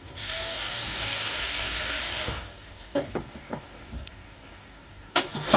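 Galley tap water running into the sink for about two seconds, then a few light clicks and, near the end, a burst of sharp knocks as a stainless bowl and a mug are handled in the sink.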